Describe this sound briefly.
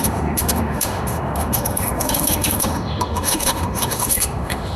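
Irregular light clicks and taps with some rubbing, over a low steady background hiss.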